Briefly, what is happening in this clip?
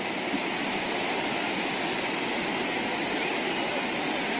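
River rapids rushing over rocks close by: a steady, even wash of water noise that does not let up.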